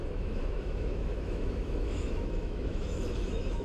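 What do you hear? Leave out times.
Freight train rolling across a railroad bridge: a loud, steady rumble of the wagons with a few brief clanks.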